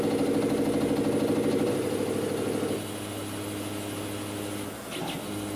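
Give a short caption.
CNC router's stepper motors driving the bit through an automatic edge-probing cycle. A steady mechanical hum shifts level and pitch several times as the axes change moves.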